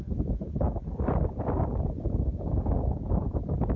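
Wind buffeting the microphone: a loud, gusty rumble that surges about a second in and stays rough and uneven.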